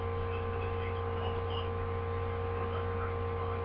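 Steady electrical mains hum with a faint hiss, with no other sound.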